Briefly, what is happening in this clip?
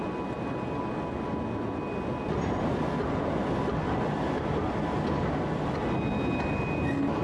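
Steady, dense machinery noise from an open-die forging press and manipulator working red-hot steel, with faint steady whining tones over it and no separate hammer blows.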